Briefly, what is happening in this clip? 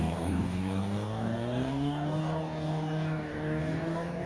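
Banger racing cars' engines running as they drive around the oval track, their pitch rising and falling as they accelerate and ease off.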